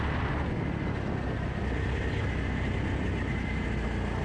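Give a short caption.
Go-kart engine running continuously, its pitch rising and falling with the throttle, under a steady rush of wind noise.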